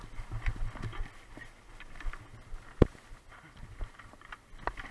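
Mountain bike rolling down a rocky trail: the bike rattling and tyres crunching over stones, with irregular sharp knocks as it hits rocks, the loudest about three seconds in.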